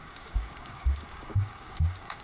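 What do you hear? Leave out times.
Underwater ambience heard through a submerged camera: a steady scatter of sharp clicks and crackles over a faint hiss, with irregular low thumps throughout.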